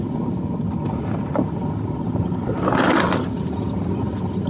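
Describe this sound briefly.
Steady high insect drone over a low outdoor rumble.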